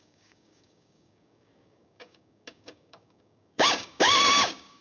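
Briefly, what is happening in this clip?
Pneumatic air ratchet with a Phillips bit backing out screws: three short bursts.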